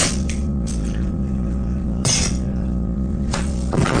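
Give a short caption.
Cordless drill-driver running in about five short bursts on the screws of an electric scooter's rear wheel.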